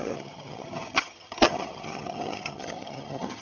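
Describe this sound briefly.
Skateboard wheels rolling over concrete and asphalt, broken again and again by sharp clacks of the board hitting the ground.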